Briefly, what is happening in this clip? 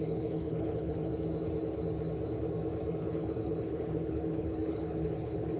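N scale model train running past: a steady hum from the locomotive's motor and a rumble of wheels on the track.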